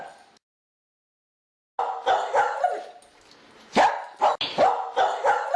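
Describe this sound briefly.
A dog barking and yipping in short repeated bursts.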